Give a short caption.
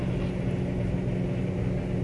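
A steady low hum.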